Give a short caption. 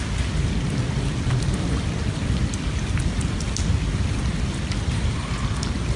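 Rain falling onto a flooded street: a steady hiss with a low rumble underneath and scattered sharp ticks of drops.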